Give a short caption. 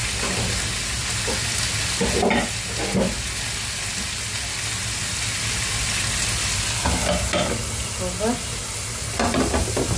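Sliced mushrooms frying in butter in a nonstick frying pan, a steady sizzle. A wooden spatula stirs and scrapes against the pan a few times.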